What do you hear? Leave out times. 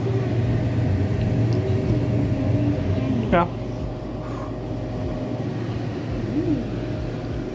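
A steady low mechanical hum, like a running fan or appliance motor, with a faint steady whine above it.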